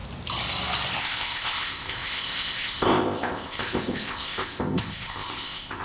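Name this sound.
pasta stirring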